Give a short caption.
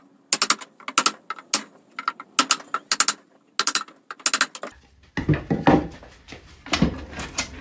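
Mallet blows on a piece of wood held against a cast-iron school desk's seat hinge.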